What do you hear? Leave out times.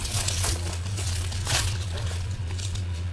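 Foil wrapper of a trading-card pack being torn open and crinkled by hand, a run of irregular crackles over a steady low hum.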